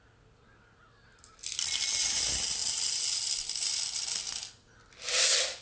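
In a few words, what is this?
popcorn kernels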